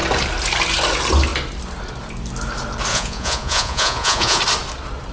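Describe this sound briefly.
Water running from a tap.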